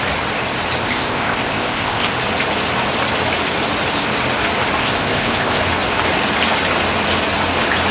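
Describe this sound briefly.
Steady rain: a dense hiss of falling water with many small, quick drop ticks, holding even throughout.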